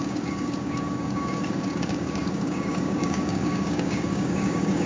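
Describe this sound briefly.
1-inch-scale ride-on F7 diesel locomotive running past with a steady hum and a steady high tone.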